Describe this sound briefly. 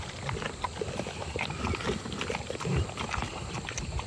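Mastiff puppies chewing raw chicken, a faint scatter of irregular crunches and clicks.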